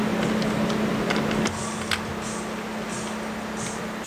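Motorcycle workshop lift's motor running steadily with a low hum and a hiss, the lift being moved with the bike on it. A few light clicks of metal parts sound over it.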